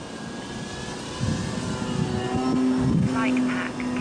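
Motor and propeller of a 38-inch Slick 540 radio-control aerobatic model plane, a steady drone in flight that grows louder toward about three seconds in as the plane comes close.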